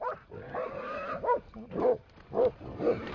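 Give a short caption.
Hog squealing again and again in short, pitched cries.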